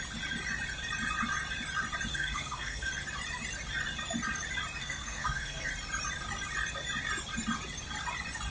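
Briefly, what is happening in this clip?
Siemens iQ100 front-load washing machine's drum motor running on the spin programme: a steady low hum with short, irregular high-pitched chirps. The repairer puts this noise down to a faulty motor that will have to be replaced.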